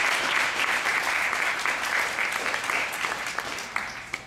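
An audience applauding a speaker at the end of a talk, many hands clapping together; the clapping thins out and dies away near the end.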